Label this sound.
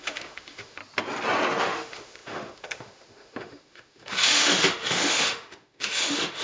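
table saw fence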